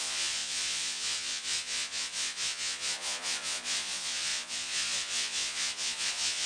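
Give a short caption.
Long-handled stiff scrub brushes scrubbing wet concrete pavers with quick back-and-forth strokes, a steady scratchy rasp, working a sprayed-on effervescent cleaner into the surface.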